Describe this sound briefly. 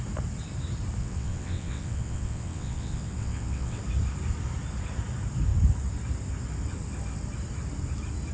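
Outdoor dusk ambience: a steady high insect drone with crickets chirping, over a constant low rumble.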